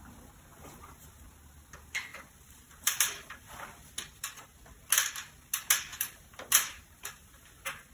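Someone climbing a stepladder: about ten irregular light knocks and clunks of shoes on the rungs and the ladder shifting, the loudest in the middle, over a steady low room hum.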